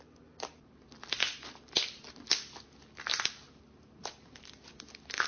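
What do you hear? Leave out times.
Thick blue slime being stretched, torn apart and pressed by hand.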